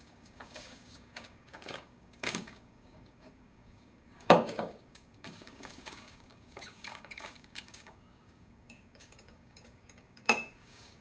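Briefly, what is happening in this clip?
Irregular light clinks and knocks of small hard objects being handled, like cutlery and crockery.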